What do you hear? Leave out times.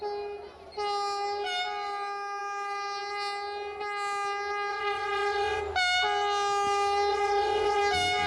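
Horn show on the air horns of CFR locomotive 64-0920-0.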